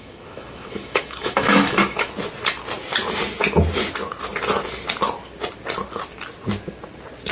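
A man chewing a mouthful of kimchi close to the microphone: irregular crunching in quick little clicks, starting about a second in, loudest around one and a half seconds in, and thinning out towards the end.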